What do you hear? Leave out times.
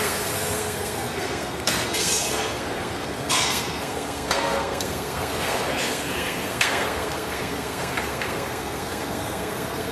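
Steady roar of a glassblowing studio's gas-fired furnaces and burners, broken by scattered sharp knocks and clinks of metal tools.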